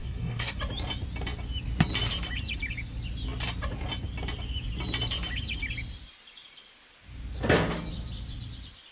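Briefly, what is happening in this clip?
Small clicks and clinks of miniature tractor parts as the toy implements are handled and hitched, over a steady low hum that stops and starts several times, with bird chirps mixed in.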